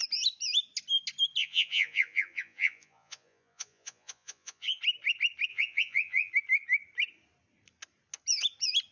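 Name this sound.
leafbird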